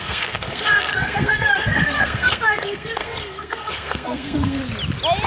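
Chicken clucking, with voices in the background and footsteps on a dirt path.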